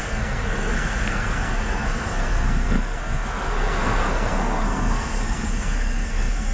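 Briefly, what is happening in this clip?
Steady, rough rumble of a mountain bike being ridden: wind buffeting the microphone and tyres rolling.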